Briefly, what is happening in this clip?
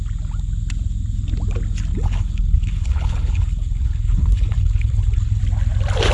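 Splashing at the side of a kayak as a hooked smallmouth bass thrashes at the surface while being landed, after scattered small water and tackle noises.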